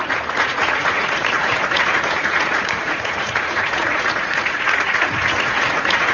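A crowd applauding: a steady, dense patter of many hands clapping.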